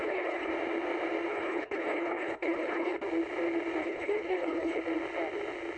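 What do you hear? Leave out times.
A NOAA weather radio broadcast received on a Maxon SM-4150 VHF mobile radio and heard through its speaker.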